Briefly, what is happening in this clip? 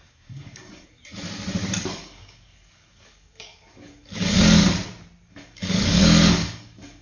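Sewing machine stitching a dart in a blouse, running in a series of short bursts that stop and start.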